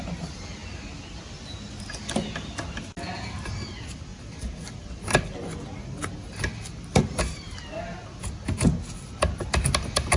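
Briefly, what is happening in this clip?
Rusty chainsaw being handled by gloved hands: the seized chain's links and the bar click and rattle, and the saw's body knocks against the table in scattered, irregular taps.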